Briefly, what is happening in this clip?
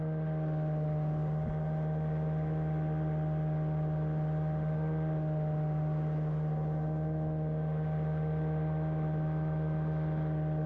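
Yamaha outboard motor with a water-jet unit running at a steady cruising speed on a river boat, its pitch constant.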